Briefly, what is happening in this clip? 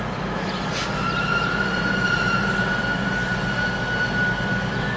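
A train at a station platform running steadily.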